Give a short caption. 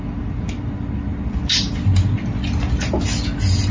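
Eating by hand: wet chewing and mouth noises over spicy chicken feet and rice, with scattered sharp clicks of fingers and food against the plate.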